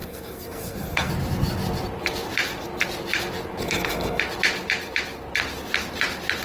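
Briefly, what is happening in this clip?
A small brush scrubbing a sliding window's sash rail to break up dried, caked-on dirt.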